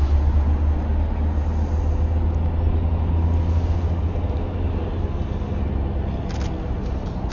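A motor vehicle's engine rumbling low, slowly fading as it moves off. Two brief clicks come near the end.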